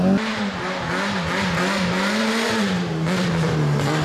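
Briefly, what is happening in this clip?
Rally car engines revving hard through corners, the pitch climbing and dropping again and again with gear changes and lifts, over tyre noise on a wet, snowy surface. Several passes follow one another.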